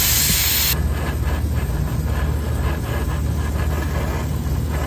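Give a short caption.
Nitrogen hissing hard out of a freshly cut copper discharge line, blown through to clear burrs while the tube end is deburred.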